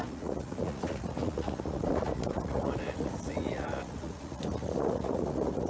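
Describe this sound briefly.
Lobster boat's engine running with wind and sea noise, and the knocks of wire lobster traps being handled on the rail, with indistinct crew voices at times.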